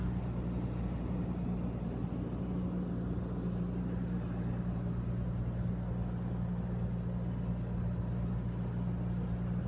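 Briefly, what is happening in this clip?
Light aircraft's piston engine and propeller droning steadily, heard from inside the cabin, with a constant low hum.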